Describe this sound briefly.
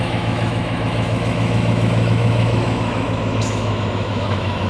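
Alsthom AHK diesel-electric locomotive 4207 running steadily as it slowly approaches hauling oil tank wagons, with a low, even engine hum that grows a little louder as it nears.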